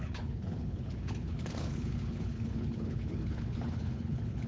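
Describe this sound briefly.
A crowd of cruiser motorcycles idling together in a loud, steady low rumble, with a few short sharp sounds on top of it.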